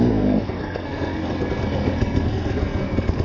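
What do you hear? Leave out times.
Fuel-injected two-stroke (TPI) enduro motorcycle being ridden off-road: the engine revs up in repeated bursts under throttle and drops back between them.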